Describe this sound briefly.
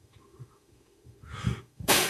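A quick breath drawn in.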